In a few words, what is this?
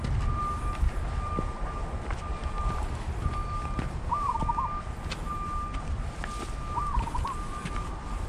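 bird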